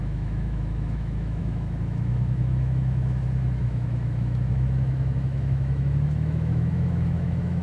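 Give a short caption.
A 4x4's engine running under load, heard from inside the cabin as it climbs a steep dirt trail.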